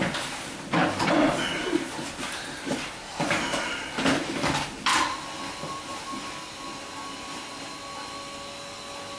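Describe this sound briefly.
Rustling and several knocks as a person climbs onto a padded treatment table and settles face down.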